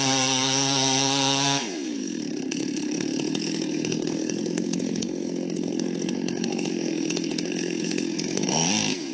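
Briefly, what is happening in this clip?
Two-stroke chainsaw cutting through a thick tree trunk with its bar buried in the wood.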